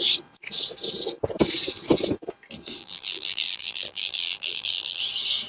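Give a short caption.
Hand wet-sanding a primed window trim molding with 400-grit paper: quick back-and-forth strokes in short runs with brief pauses between them.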